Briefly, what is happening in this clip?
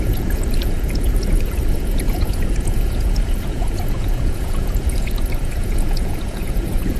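Aquarium air stone bubbling: a steady stream of bubbles rising and trickling up through the water, with small pops scattered throughout.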